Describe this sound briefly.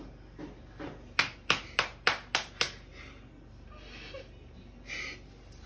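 A woman groaning in pain a couple of times.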